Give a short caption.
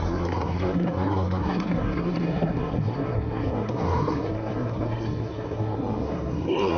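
A Bajaj Pulsar motorcycle's single-cylinder engine running under way, with steady wind and road noise.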